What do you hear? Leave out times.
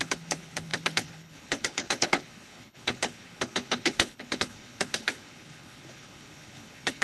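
Hammer driving nails.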